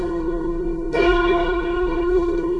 Chaumont-Gistoux, Belgique - Chaumont bells
Small recording of the Chaumont bells at five.
15 August 2016, 16:59